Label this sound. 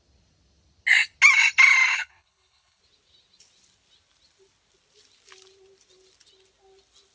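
rooster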